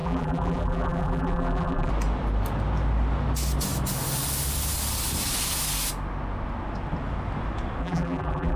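Clear coat being sprayed: one hiss of spray lasting about two and a half seconds, starting a little after three seconds in, over a steady low hum.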